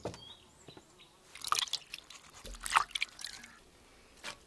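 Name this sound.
pouring water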